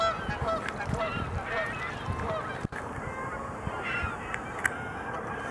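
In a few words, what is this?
geese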